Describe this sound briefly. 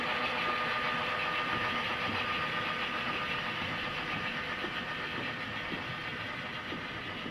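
A diesel locomotive engine runs steadily as a freight train passes.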